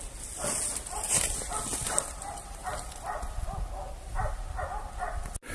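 Hunting dogs barking faintly, a string of short barks.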